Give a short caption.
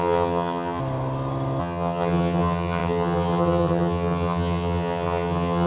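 Skandic SWT snowmobile engine running hard, towing a sled and a 30 ft cedar log uphill through snow.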